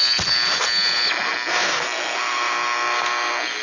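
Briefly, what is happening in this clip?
Heathkit GR-81 regenerative receiver with its regeneration turned up into oscillation, whistling through its speaker as the station's carrier beats against the set's own signal, over buzz and static.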